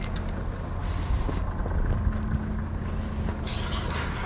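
A steady low rumble, then about three and a half seconds in an aerosol spray-paint can starts spraying with a loud, even hiss.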